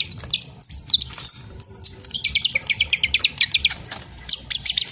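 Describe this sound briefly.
Young long-tailed shrike (cendet) singing in a long, fast chattering stream of high chirps and twittering phrases, with short pauses now and then. It is bringing out the songs it was trained on (its 'masteran').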